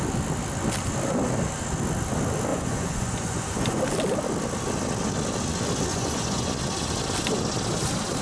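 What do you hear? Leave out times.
Steady wind rumble on the microphone of a camera carried on a moving bicycle, mixed with tyre and road noise.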